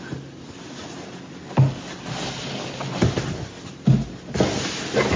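A cardboard shipping box handled and set down on a table: a few sharp knocks, the loudest about four seconds in, with rustling and scraping of cardboard between them.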